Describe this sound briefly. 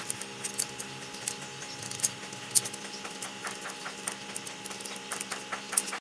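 Utility-knife blade cutting and scraping popsicle-stick wood: a run of faint, irregular clicks and scrapes, a few sharper snaps among them, over a steady low electrical-sounding hum.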